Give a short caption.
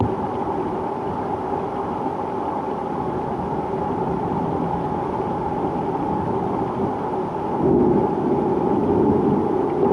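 Thunderstorm: steady rain with rolling thunder.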